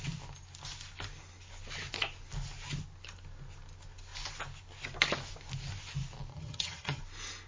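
Paper pages of a hardcover art book being turned and smoothed down by hand: faint rustles and soft flicks, a few a second, over a steady low hum.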